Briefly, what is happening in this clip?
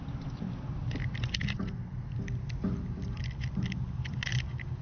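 Steel snap hook and coil tension spring clinking and jangling as they are clipped onto an air-line hanger, in several short bunches of metallic clicks, over a steady low rumble.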